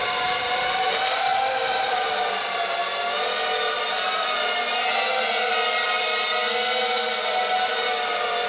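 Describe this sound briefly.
Emax MT2204 2300KV brushless motors spinning Gemfan 5x3 three-blade props on a 250-size FPV racing quadcopter in flight: a steady many-toned whine that wavers in pitch with the throttle.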